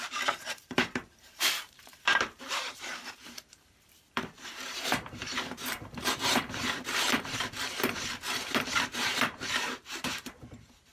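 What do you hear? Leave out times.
Stanley No. 71 router plane cutting a flat-bottomed channel in a wooden board: the blade scrapes through the wood in runs of short back-and-forth strokes, with brief pauses between runs.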